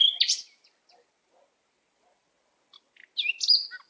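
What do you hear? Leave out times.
A songbird singing three separate phrases, each a short run of repeated notes ending in a fast trill, with clear pauses between them.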